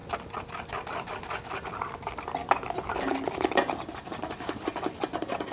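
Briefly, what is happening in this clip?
Stick stirring dalgona sugar in a small metal ladle.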